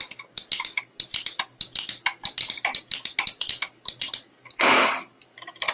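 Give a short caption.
Quick runs of computer keyboard and mouse clicks.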